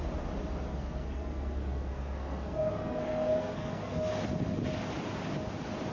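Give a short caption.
Rushing surf-like noise under an ambient soundtrack.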